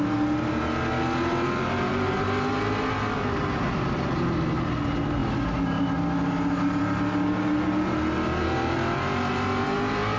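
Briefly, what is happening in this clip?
Vintage modified race car's engine heard from inside the cockpit at racing speed.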